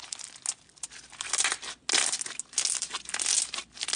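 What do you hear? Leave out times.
Pink slime mixed with foam beads being poked, stretched and squished by hand.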